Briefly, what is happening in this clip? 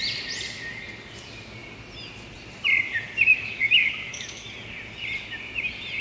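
Bird chirping.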